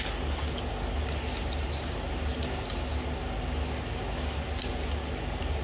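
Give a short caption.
Coloured origami paper being handled and creased by hand: scattered small paper clicks and crinkles.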